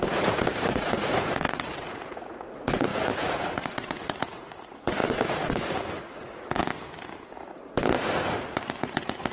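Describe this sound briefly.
Heron SW 8 firework cake, a bang-and-effect battery, firing shot after shot.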